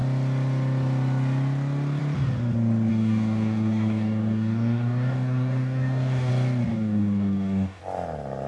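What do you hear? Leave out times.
Fire engine's auxiliary pump running steadily, its engine changing speed in steps.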